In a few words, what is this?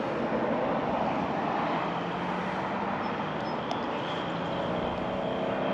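traffic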